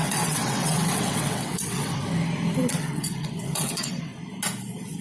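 Scattered sharp clinks of a metal spoon and dishes being handled, about seven in a few seconds, over a low steady hum.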